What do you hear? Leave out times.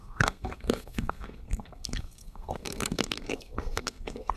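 Close-up crunchy bites into a white-coated ice cream bar, the hard coating crackling, with chewing throughout.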